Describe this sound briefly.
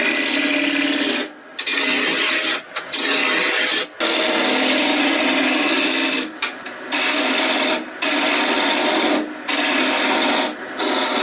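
A gouge cutting a spinning wooden spindle blank on an Axminster AW355 wood lathe: a steady rasping shave of wood peeling off in shavings.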